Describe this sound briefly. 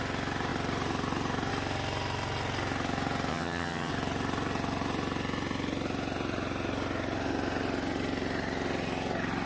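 Walk-behind power tiller's small air-cooled engine running steadily under load, loud and rattling, as its rotary tines churn through orchard soil.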